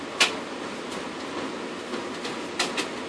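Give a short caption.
Steady background noise of a parking facility.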